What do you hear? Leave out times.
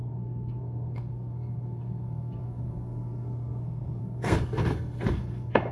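A bottle of sparkling wine being handled over a steady low hum.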